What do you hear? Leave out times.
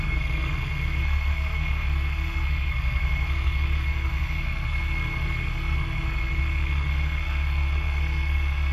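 SAB Goblin 570 electric RC helicopter spooling up, heard from a GoPro mounted on the helicopter.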